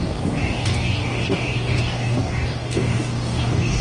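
Outdoor ambience of birds chirping again and again, over a steady low hum, with a few faint knocks.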